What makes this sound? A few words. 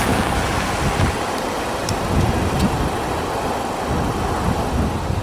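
SUV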